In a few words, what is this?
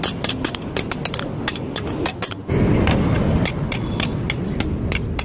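hammer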